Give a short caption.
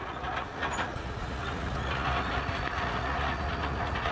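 Steam-engine-driven portable sawmill running, its saw cutting a log.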